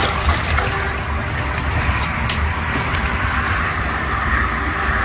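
Steady running, trickling water over a low rumble, with a few light clicks.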